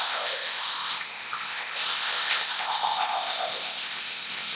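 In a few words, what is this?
water tap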